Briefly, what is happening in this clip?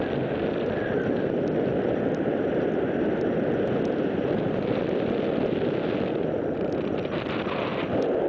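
Loud, steady rush of airflow over the microphone of a camera carried in flight on a paraglider.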